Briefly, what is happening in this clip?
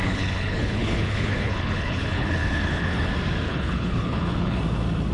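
Honda CB650R's inline-four engine under way at low speed, its revs rising and falling with the throttle.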